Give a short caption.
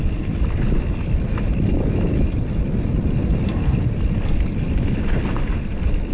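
Mountain bike riding fast down a dirt trail: knobby tyres rolling over the ground, the bike rattling over bumps and wind buffeting the microphone.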